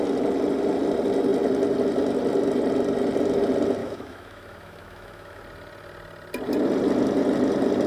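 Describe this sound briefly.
Twin-tub washing machine wash motor humming as it drives the pulsator through a rubber belt.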